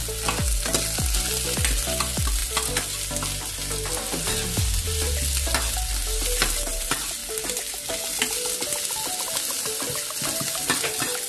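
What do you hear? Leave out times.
Garlic, onion and ginger sizzling as they sauté in oil in a nonstick frying pan, while a metal spoon stirs and scrapes them around the pan with many small clicks.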